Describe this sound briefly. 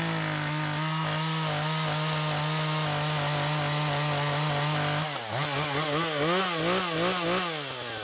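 Husqvarna 435 two-stroke chainsaw cutting a felled pine log at full throttle.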